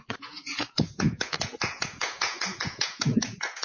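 A small group of people applauding with separate, sharp hand claps that come thick and fast from about a second in.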